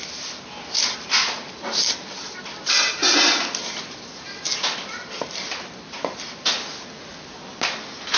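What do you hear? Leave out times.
A kitchen knife chopping a bundle of pandan leaves on a wooden chopping board.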